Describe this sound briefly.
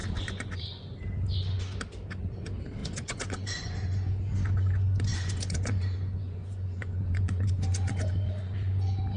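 Irregular small clicks and taps of a precision screwdriver and fingertips on the opened iPhone 11's metal shield plate and frame, over a steady low hum.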